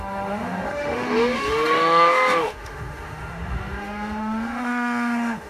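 A calf bawling twice, a long call and then a shorter one, while it is held in a calf table and branded with a hot iron.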